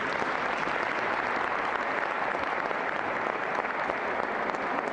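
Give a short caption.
Audience applauding.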